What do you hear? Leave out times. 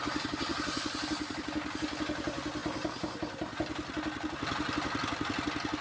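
Stationary engine running steadily, driving a circular saw through belts and pulleys. Several times the spinning blade cuts into mahogany boards, each cut a brief burst of high hiss over the engine.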